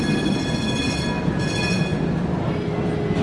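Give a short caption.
Heritage PCC streetcar passing close by on street track, its steel wheels squealing high-pitched against the rails over the running rumble.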